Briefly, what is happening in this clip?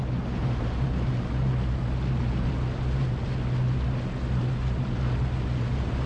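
Bass boat running at speed: the outboard motor runs with a steady low hum over the rush of wind and water past the hull.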